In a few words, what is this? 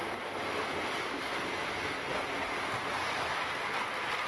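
model train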